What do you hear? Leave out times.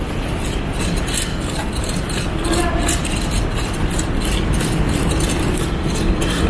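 Steady low rumble of a large, empty terminal hall, with light clicks and rattles throughout from someone walking with the camera.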